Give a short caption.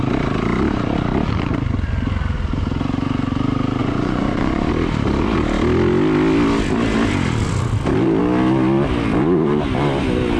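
Yamaha 250 two-stroke dirt bike engine running, heard close up from the rider's onboard camera while riding.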